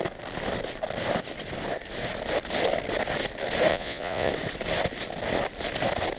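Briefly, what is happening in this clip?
Boots crunching on packed snow as two people walk, a continuous dense crackle of overlapping steps.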